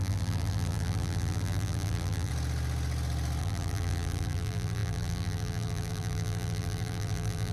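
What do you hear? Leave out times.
Megalodon Monster Jam truck's supercharged V8 engine idling loudly as the truck rolls slowly.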